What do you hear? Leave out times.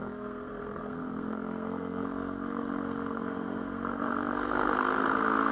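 Enduro motorcycle engine under way, heard from on the bike. Its note climbs steadily through each gear and drops back briefly at a gear change, several times over.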